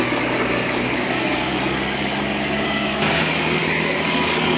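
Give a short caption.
Diesel engine of an earthmoving machine running steadily.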